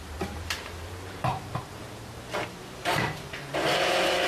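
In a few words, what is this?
cordless drill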